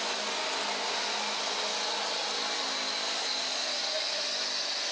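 Diesel Chevrolet pickup engine running hard at full throttle under load while pulling a weighted sled, with a steady high whine over it that stops near the end.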